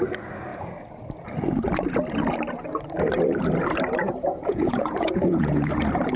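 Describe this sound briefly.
Scuba divers' exhaled bubbles rushing out of their regulators underwater.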